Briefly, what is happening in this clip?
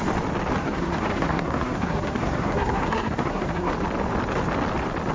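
Steady wind rush on the microphone of a moving motorcycle, with the bike's small engine running beneath it at an even cruising speed.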